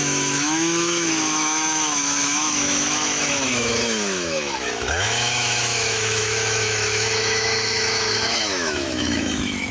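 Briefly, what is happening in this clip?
Two-stroke chainsaw cutting into a wooden log at high revs, its engine pitch sagging and recovering as the bar bites.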